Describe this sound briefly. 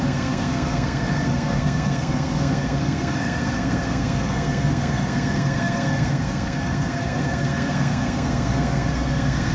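Small Kubota tractor's engine running steadily, driving a front-mounted snowblower as it throws snow, heard from inside the cab, with a thin high whine over the engine hum.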